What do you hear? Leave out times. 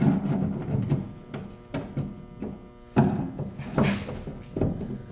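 Hands and a thin metal tool working at a rusted bolt in a truck bed's sheet-metal flange: irregular scraping and rubbing with scattered knocks.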